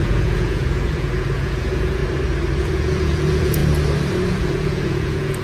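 Steady low background hum and rumble. A faint, crisp click about three and a half seconds in, and another near six, as steel cuticle nippers snip dead skin at the edge of a big toenail.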